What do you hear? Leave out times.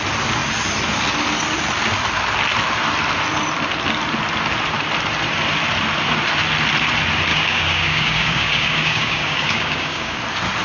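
Model railway trains running round the layout: a steady rattling hiss of small metal wheels rolling over the track, with a low motor hum underneath.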